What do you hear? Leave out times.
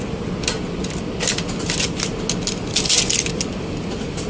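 Wooden coloured pencils clicking and clattering against each other and their box as they are pulled out and gathered by hand.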